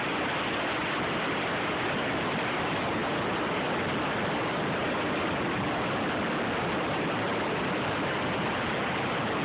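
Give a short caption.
Loud, steady rushing noise with a faint steady engine tone beneath it. It fits the O.S. .46 glow engine of a Prangster RC model plane running in flight, recorded through a mobile phone's microphone.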